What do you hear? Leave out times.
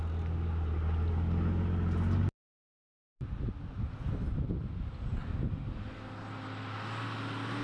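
Four-wheel-drive engines revving up and down under load as the vehicles climb a soft sand dune track, the engine note rising and falling repeatedly.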